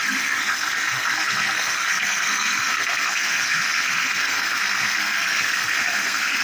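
Battery-powered toy engine (Molly) running on plastic track: the steady whir of its small motor, with the rattle of four trucks and a brake van rolling behind.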